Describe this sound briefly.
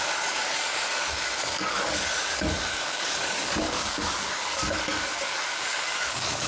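Spiced chicken pieces sizzling in hot oil in a metal pot, a steady hiss, with a spoon knocking and scraping against the pot now and then as it is stirred.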